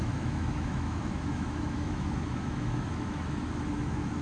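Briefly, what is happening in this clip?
Train in motion: a steady low rumble and hum without a break.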